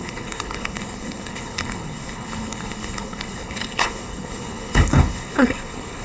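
Close-up handling noise of a device being gripped and moved right at the microphone: faint taps and rubbing, a sharp click about three and a half seconds in, then heavy thumps as it is bumped and repositioned.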